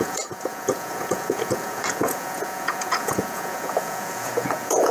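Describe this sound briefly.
Scattered light clicks and knocks of a screwdriver driving a screw through metal anti-stringing teeth into a PA7 cashbox, with the box being handled.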